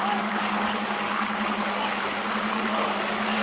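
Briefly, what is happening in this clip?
Steady hum of the small engine running a floating river water pump, over a hiss of flowing water, with scattered faint high chirps.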